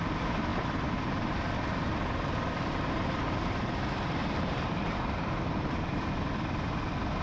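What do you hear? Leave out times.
Steady engine and road noise of a motorcycle riding through city traffic, with no pauses.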